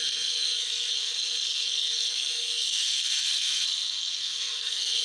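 Computer cooling fan whirring as a steady hiss with a faint hum underneath, the machine working hard on a render.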